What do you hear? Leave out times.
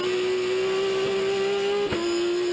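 TC Mouras race car's engine heard from inside the cockpit, running hard at high revs. Its pitch climbs slowly and jumps abruptly several times as it shifts gear.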